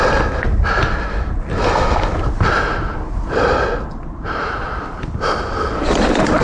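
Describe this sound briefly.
Mountain e-bike riding on a trail.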